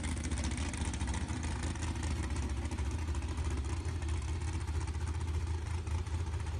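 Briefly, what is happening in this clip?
Sand rail's LS1 V8 engine idling steadily with a deep, even exhaust note.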